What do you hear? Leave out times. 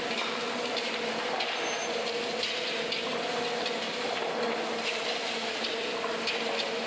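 Tunnel boring machine cutterhead turning at breakthrough: a steady mechanical hum with grinding and frequent crackles and knocks of breaking concrete and falling debris.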